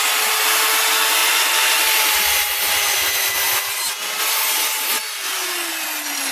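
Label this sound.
mitre saw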